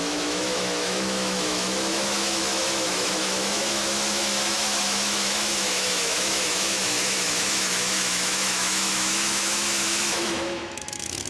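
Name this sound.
engine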